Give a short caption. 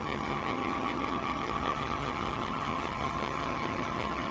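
Roll-fed label die-cutting and rewinding machine running steadily, a continuous mechanical hum with several constant tones over a whirr of rollers and motors.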